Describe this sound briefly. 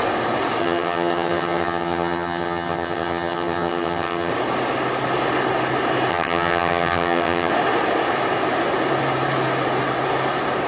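Steady wash of ocean surf.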